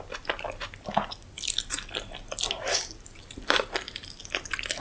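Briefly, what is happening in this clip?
Close-miked chewing and biting of a toasted tortilla burrito: irregular wet mouth clicks and soft crunches of the tortilla as it is bitten and chewed.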